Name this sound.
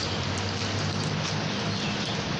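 outdoor ambience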